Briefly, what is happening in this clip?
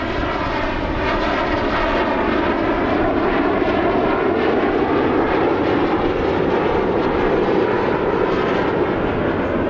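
Canadair CT-114 Tutor jets flying past with their single J85 turbojets.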